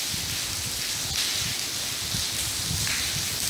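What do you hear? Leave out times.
Steady rain falling, a constant even hiss, with soft low thuds now and then.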